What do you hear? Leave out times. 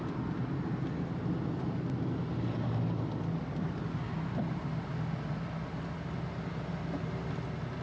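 Suzuki Every Wagon driving at a steady speed: a constant low engine and road hum, with a few light ticks and knocks.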